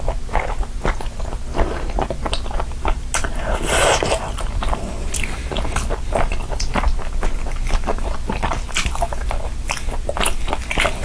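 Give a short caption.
A person chewing crunchy food close to the microphone: dense, irregular crunching all through.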